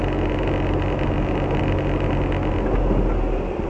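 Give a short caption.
Car engine running steadily at low speed, a low even hum heard from inside the cabin as the car creeps along a snowy street.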